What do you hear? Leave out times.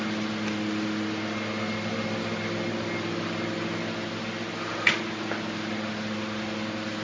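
Steady mechanical hum of a running machine in a small room.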